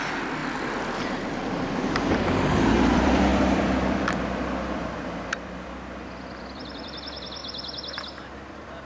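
A car driving past: engine and tyre noise on the road surface swell to a peak about three seconds in, then fade as it moves away.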